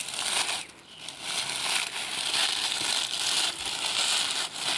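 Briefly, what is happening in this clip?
Dry oak leaves and grass rustling and crackling as a hand clears the leaf litter around a porcini mushroom and pulls it from the ground. The rustling comes in several bursts.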